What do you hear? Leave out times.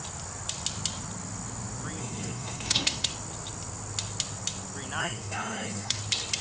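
Steady high drone of crickets, with repeated sharp clicks in pairs and threes from a hand-crank winch's ratchet as the tower's pull cable is wound in under load.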